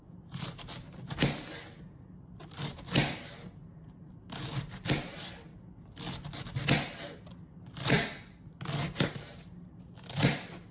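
Kitchen knife slicing a head of green cabbage into thin strips, each stroke cutting through the leaves and striking the cutting board, about a dozen cuts at roughly one a second.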